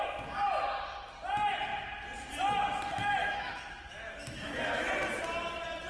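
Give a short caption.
Basketball dribbling and bouncing on a gym floor during a youth game, mixed with shouting voices, all echoing in the large hall.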